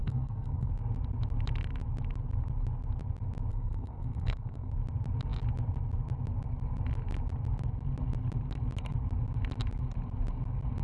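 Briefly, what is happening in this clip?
Wind buffeting a bike-mounted action camera's microphone while riding, a loud steady low rumble mixed with tyre and road noise. Frequent sharp clicks and knocks run through it.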